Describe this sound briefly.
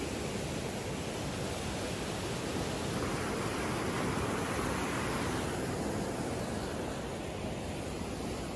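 Rushing whitewater of a waterfall cascading over rocks: a loud, steady rush of water.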